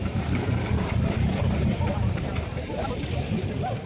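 A road vehicle's engine passing close by, its low rumble swelling about a second in and then easing off, with faint voices in the background.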